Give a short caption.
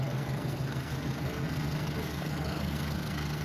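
KAI diesel-electric locomotive's engine running with a steady low drone as it slowly hauls a passenger train past.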